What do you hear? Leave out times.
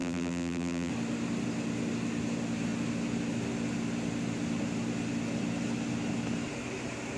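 Steady hum and hiss of aquarium aeration in goldfish tanks: air pumps running and air stones bubbling. A low hum sits under the hiss, and its tones shift a few times.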